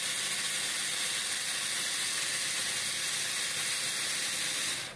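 Electric mini food processor, a hand-blender motor on a chopper bowl, running steadily at full speed as its blade chops herbs, garlic, mustard, oil and lemon into a wet marinade. It stops suddenly near the end.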